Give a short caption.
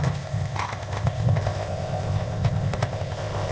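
Jeep Grand Cherokee engine pulling under load while the lifted SUV crawls through deep snow, with scattered crunching and crackling from the tires in the snow.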